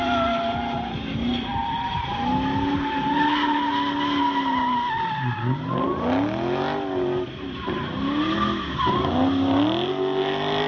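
Holden VE Commodore SS-V's V8 drifting, engine revs rising and falling as the rear tyres spin and squeal. The engine pitch drops sharply twice around the middle and climbs again each time.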